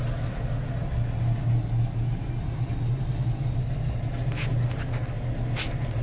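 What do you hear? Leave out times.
A steady low mechanical hum, with scattered light clicks and knocks.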